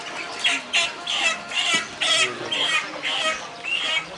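A bird calling over and over, short pitched calls at about two a second.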